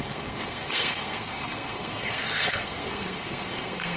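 Eating a ripe mango: one sharp mouth smack about a second in as the lips pull off the fruit, then a softer slurp and a small click near the end, over faint high chirping.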